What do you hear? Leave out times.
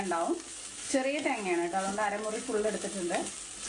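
A wooden spatula stirring and scraping grated coconut filling around a hot pan, with a light sizzle.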